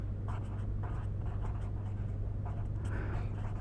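Pen writing on paper: faint, short scratching strokes as words are written out by hand, over a low steady hum.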